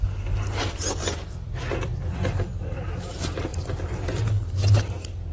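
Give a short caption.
Element RC Enduro Ecto scale crawler grinding over rough sandstone: irregular scratches and crunches as its tyres and chassis scrape and slip on the rock, over a low steady hum.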